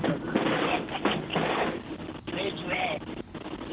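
Indistinct voices and radio chatter over a steady hiss, as on a mission-control audio feed.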